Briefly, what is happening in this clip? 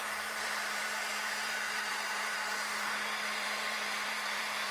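Hair dryer blowing steadily, a constant motor hum under the even noise of the air.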